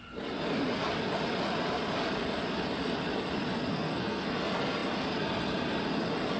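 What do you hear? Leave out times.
Gas torch flame heating an alloy wheel rim to soften the metal before a dent is pushed out.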